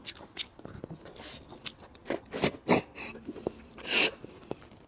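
Eating noises close to the microphone: loud sucking slurps as marrow is drawn out of a braised bone, between wet mouth clicks and chewing. Several slurps, the loudest about four seconds in.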